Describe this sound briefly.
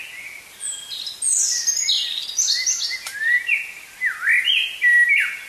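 Small songbirds singing.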